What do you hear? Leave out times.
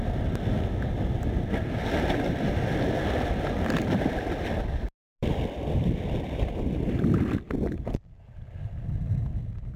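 Rushing surf water and wind buffeting the microphone of a waterproof compact camera carried through breaking waves.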